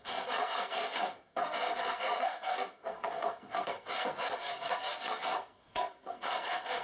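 Hand file rasping in long back-and-forth strokes across a cast aluminium engine sump, dressing down a fresh weld repair. About five strokes, each a second or more long with short pauses between them, and a single sharp click about six seconds in.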